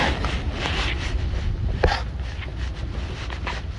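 Low wind rumble and rustling handling noise on a moving phone microphone, with one sharp knock about two seconds in.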